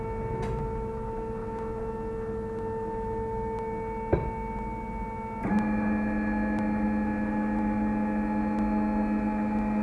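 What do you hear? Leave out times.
A Flashforge 3D printer's stepper motors give a steady pitched whine as the build plate rises and the print head moves.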